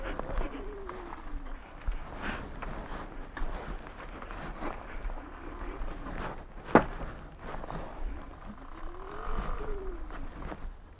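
Sur-Ron Light Bee X electric dirt bike's motor whine dropping in pitch as the bike slows, then rising and falling again a couple of seconds before the end as it pulls away and eases off, over a low rumble of tyres on a dirt track. A brief sharp squeak comes about six and a half seconds in.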